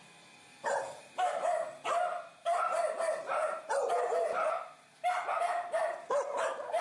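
Dogs barking, a rapid, uneven string of loud barks, some overlapping, that cuts off suddenly near the end.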